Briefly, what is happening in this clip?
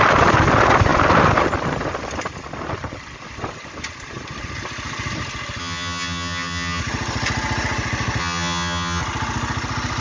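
Motorcycle engine running while being ridden along a gravel road, with road and rushing-air noise.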